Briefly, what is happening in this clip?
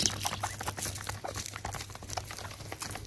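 Helmeted guineafowl pecking birdseed off wooden stumps: a continuous rapid patter of beak taps and seed crunching.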